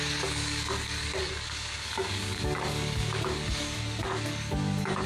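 Chopped onions, tomatoes and green chillies sizzling in oil in a stainless steel pan while being stirred and sautéed. A spatula scrapes and clicks irregularly against the pan.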